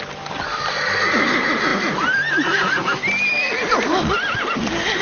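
Horses whinnying several times, shaky wavering calls bunched in the middle few seconds.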